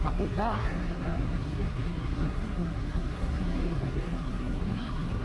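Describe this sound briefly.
Steady low rumble of road traffic and crowd hubbub.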